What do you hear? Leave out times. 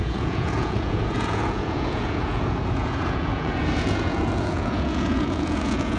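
F-16 fighter jet flying a display pass.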